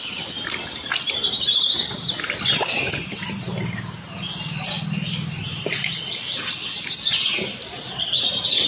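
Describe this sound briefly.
Small birds chirping and calling again and again.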